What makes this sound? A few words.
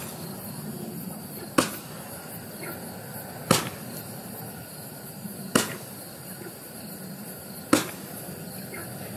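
roman candle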